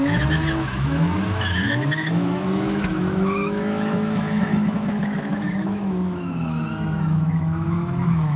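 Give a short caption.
Cars drifting and spinning donuts on asphalt: engines revved hard with their pitch sweeping up and down in long arcs, and tyres squealing and skidding.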